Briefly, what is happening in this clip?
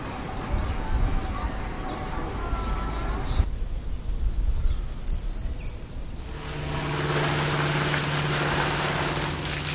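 An insect chirping.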